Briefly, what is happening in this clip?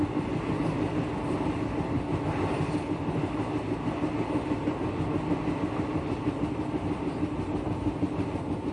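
Passenger train running steadily at speed, heard from an open carriage doorway: a continuous rumble and clatter of the wheels on the track.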